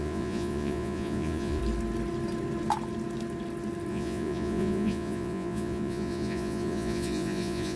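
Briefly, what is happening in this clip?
Flour-coated fish pieces frying in hot oil in a pan, a steady sizzle over an even hum.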